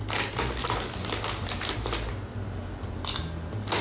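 A crinkly snack bag crackling and rustling in quick, irregular bursts as a hand digs inside it for a piece.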